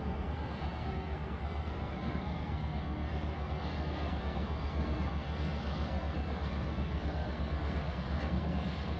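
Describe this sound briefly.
Wind buffeting the microphone with a steady low rumble, over the wash of water.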